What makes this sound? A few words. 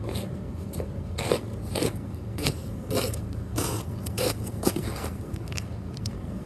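footsteps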